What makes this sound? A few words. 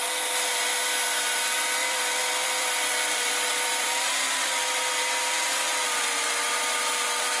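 electric chainsaw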